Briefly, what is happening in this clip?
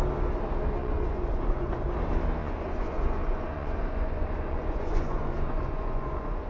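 BMW R1100RT's 1085 cc boxer twin running as the motorcycle cruises, its pitch rising and falling with the throttle, over a steady rush of wind noise.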